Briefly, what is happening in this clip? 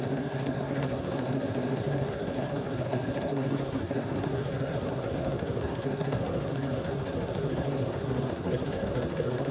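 Electric domestic sewing machine running steadily at an even speed, stitching a straight line of grid stitching through fabric pieces on soluble film.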